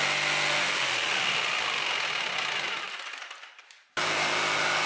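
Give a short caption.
Electric power tool running and cutting wood, a steady loud machine whine with noise from the cut.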